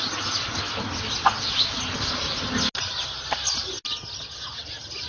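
Small birds chirping now and then over faint outdoor background noise. The sound cuts out sharply twice, about two and a half and three and a half seconds in.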